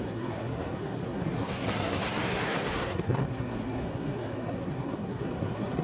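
Wind buffeting the microphone from a moving vehicle, a steady rushing noise with road rumble underneath. About one and a half seconds in, a louder, hissier rush swells for a second and a half, then falls back.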